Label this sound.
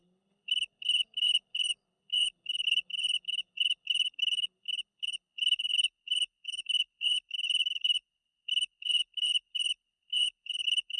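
cricket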